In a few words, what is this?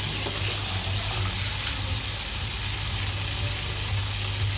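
hiss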